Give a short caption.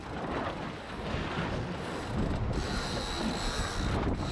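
Wind and water rush aboard a Flying Dutchman racing dinghy, with the clicking and whirring of sheets running through ratchet blocks as the genoa is trimmed in for a mark rounding.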